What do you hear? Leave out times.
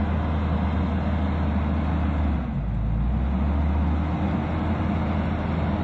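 Diesel engine of a Kubota SVL90 compact track loader running steadily as the machine grades a dirt pad with a grader attachment.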